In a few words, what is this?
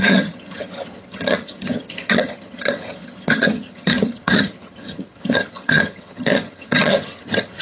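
mortar and pestle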